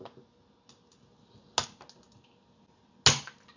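Cutting pliers snapping through the corner of a hard plastic SGC graded-card slab: one sharp crack near the end, after a lighter click about two seconds in.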